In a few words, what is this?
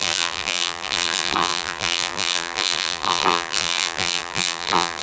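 ink blender tool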